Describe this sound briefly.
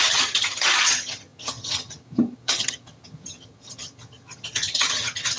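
Trading cards and clear plastic card holders being handled.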